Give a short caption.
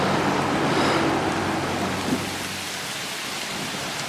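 Riding lawnmower engulfed in flames, the fire burning hard with a steady rushing noise.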